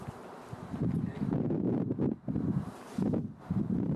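Muffled, indistinct voices picked up off-microphone in a meeting room, starting about a second in.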